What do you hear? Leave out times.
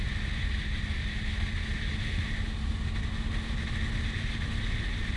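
Kawasaki Z750S inline-four engine running at a steady cruise under heavy wind rush.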